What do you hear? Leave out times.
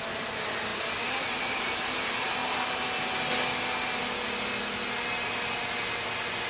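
Interior noise of a Scania K230UB single-decker bus on the move, heard inside the passenger saloon: the rear-mounted engine's steady drone under road and tyre noise.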